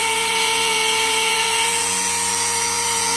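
Pneumatic random orbital air sander running at full speed against a wooden chair seat: a steady whine over a hiss of air.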